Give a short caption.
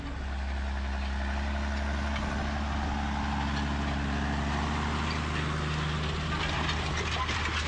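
Massey Ferguson 6290 tractor's diesel engine running steadily under load, pulling a Triple K spring-tine cultivator through stony ground, with wind noise on the microphone.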